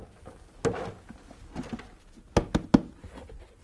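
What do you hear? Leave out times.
Shredded cabbage rustling as it is tipped out of a plastic container into a large plastic bin.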